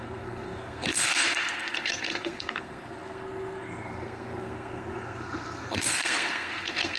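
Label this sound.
rifle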